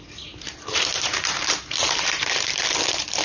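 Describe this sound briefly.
Plastic sticker bags and paper stickers crinkling as they are handled.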